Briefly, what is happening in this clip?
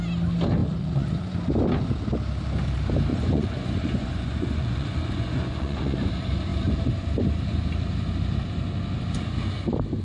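Fuso dump truck's diesel engine running under load while tipping soil and moving off with the bed raised.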